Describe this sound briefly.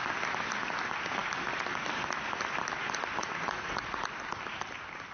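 Audience applauding, with some sharp claps close by over a dense spread of clapping.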